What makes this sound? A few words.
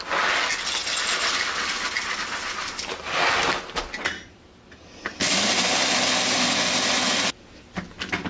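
coffee grinder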